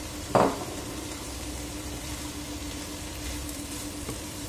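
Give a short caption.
Chopped vegetables (broccoli, courgette) sizzling in a frying pan as a wooden spatula stirs through them.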